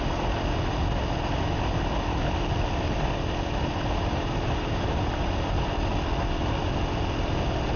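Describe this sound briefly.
Enduro motorcycle engine running at a steady cruising pace, its note holding level, mixed with constant wind noise on the microphone.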